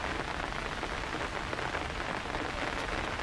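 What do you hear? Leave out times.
Steady rain, a dense even hiss dotted with many small drop ticks.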